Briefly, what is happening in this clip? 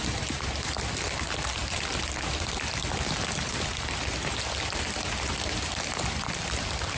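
Light rain and drips from the trees falling on dead leaves on the forest floor.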